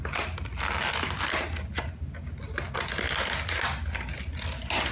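Small cardboard toy box being opened by hand: irregular rustling, scraping and crinkling of the packaging, with a few sharp clicks.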